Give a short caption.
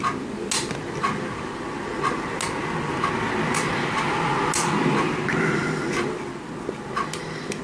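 Lock pick working the pin stacks of a brass euro-profile cylinder under a tension wrench: small metallic ticks and scrapes.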